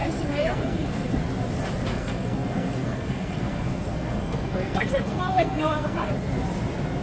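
Store ambience: indistinct voices of people nearby, coming and going, over a steady background noise, with a cluster of voices about four and a half to five and a half seconds in.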